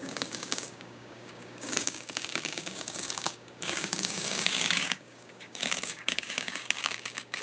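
An X-Acto knife blade drawn along a ruler, cutting a shallow slot in a foam fuselage: a series of scratchy, crackly strokes with short pauses between them.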